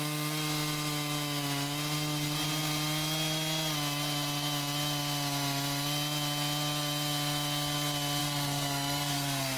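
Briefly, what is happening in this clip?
Two-stroke chainsaw mounted in a chainsaw sawmill, ripping a log lengthwise into boards.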